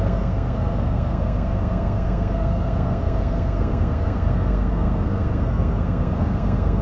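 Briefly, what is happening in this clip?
20-cylinder MTU 20V4000 diesel prime mover of a CRRC SDA1 locomotive running steadily, heard from inside its engine room: a loud, even drone with a steady whine above it.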